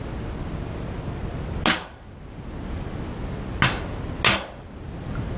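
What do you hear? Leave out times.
Four shotgun shots fired at doves in flight.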